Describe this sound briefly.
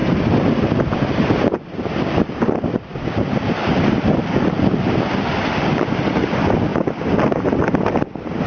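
Heavy storm surf from a hurricane's swell breaking and washing over rocks, mixed with strong wind buffeting the microphone. It is a loud, steady rush with a few brief drops.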